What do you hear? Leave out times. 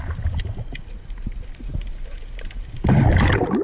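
Underwater gurgling and sloshing of water, broken by many sharp clicks and knocks as spearfishing gear and a speared fish are handled.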